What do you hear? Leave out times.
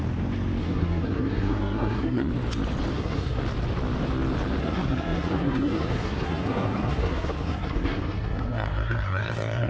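Motocross motorcycle engine heard up close from an onboard camera, its revs climbing and dropping over and over as the rider works the throttle around the track.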